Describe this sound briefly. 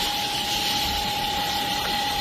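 Steady machinery running with a constant whine over a low rumble and a hiss: the patrol boat's engines and the fire pumps driving its water cannons, with the jets spraying.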